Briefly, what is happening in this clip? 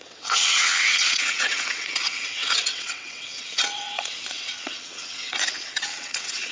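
A whole roasted duck cooking in a wok of liquid with pineapple and lemongrass.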